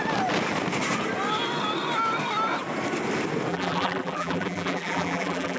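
Loud wind buffeting the microphone on a moving roller coaster, with riders screaming and yelling over it in wavering high voices.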